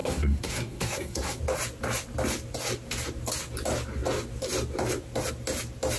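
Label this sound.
shaving brush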